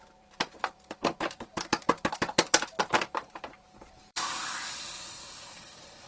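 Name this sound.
knife chopping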